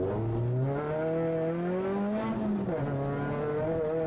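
Renault Clio Sport rally car's engine, heard from inside the cabin, revving up under hard acceleration. About three seconds in the revs drop sharply, as at an upshift, and then climb again.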